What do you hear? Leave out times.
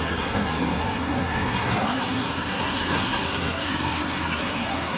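JCB tracked excavator's diesel engine running steadily under load.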